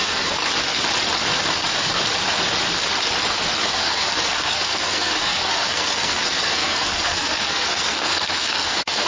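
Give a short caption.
Steady rain falling, an even, unbroken hiss of drops.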